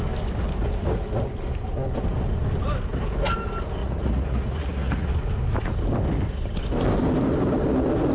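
Small fishing trawler's engine running with a steady low rumble, growing louder and fuller about six and a half seconds in.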